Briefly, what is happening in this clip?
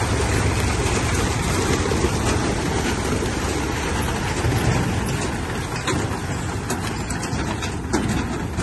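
Heavy diesel earthmoving machinery running and working, a continuous deep engine rumble with dense mechanical noise.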